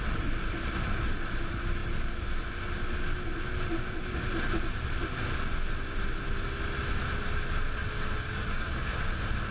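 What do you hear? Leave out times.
Steady wind and road noise heard from on board a solar race car driving at speed.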